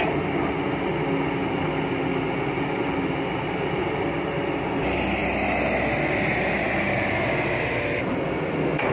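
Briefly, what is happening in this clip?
Kobelco SK200-8 hydraulic excavator's diesel engine running steadily under load while digging and loading soil, with a high whine that comes and goes.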